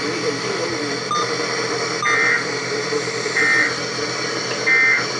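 Emergency Alert System end-of-message data code from a TV speaker: three short bursts of buzzing two-tone data, a little over a second apart, over a steady hiss. It signals that the alert broadcast is over.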